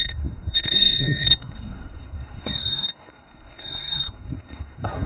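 Handheld metal-detecting pinpointer sounding a steady high buzzing tone in five on-off bursts, each lasting from about half a second to a second and a half, as it is worked through a loose clump of dug soil: it is signalling a metal target in the soil. Soil scraping and crunching under the probe runs beneath the tone.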